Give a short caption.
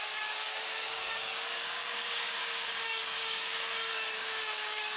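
Electric die grinder with a coarse Saburrtooth carbide burr grinding into maple, running continuously. Its motor whine holds steady and wavers slightly in pitch as the burr bites and eases off the wood.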